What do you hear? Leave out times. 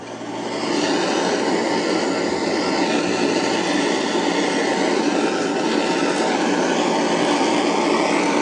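Kitchen blowtorch flame hissing steadily as it caramelizes sugar on top of steamed cakes.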